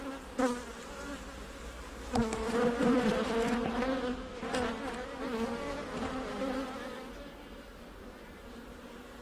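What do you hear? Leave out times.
Honey bees buzzing over an open hive.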